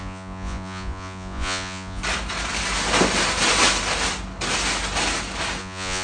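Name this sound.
plastic bag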